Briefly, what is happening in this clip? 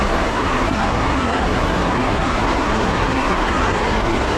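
Steady rush of river rapids tumbling over boulders.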